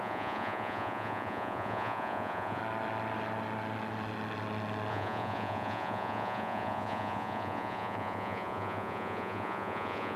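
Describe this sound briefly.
Several Volkswagen air-cooled flat-four engined gyroplanes flying, most of them straight-piped, their engines and propellers droning together steadily. Their notes sit at slightly different pitches that slowly drift against each other.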